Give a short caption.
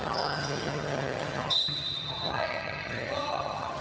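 Basketball game in a gym.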